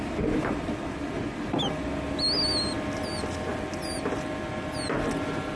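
Quail chick peeping as it hatches: faint, high, wavering cheeps, with a longer run of them about two seconds in. A few soft knocks fall near the start and about four and a half seconds in.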